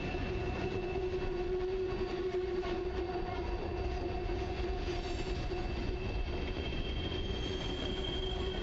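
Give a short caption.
Empty steel coal hopper cars rolling past close by over a low, steady rumble. Their wheels squeal steadily against the rail on the curve, with several high squealing tones held throughout.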